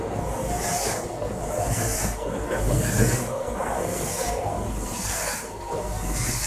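Snack-processing machinery running: an inclined flighted conveyor and a rotating drum handling fried slanty nimko. It gives a steady motor hum with a hissing swish that swells about once a second.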